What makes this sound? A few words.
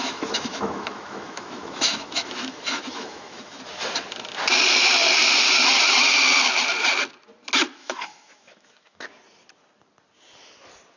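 drill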